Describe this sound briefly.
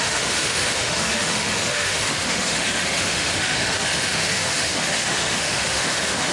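Tank cars and covered hoppers of a freight train rolling past, a steady rumble with wheels clicking over the rail joints.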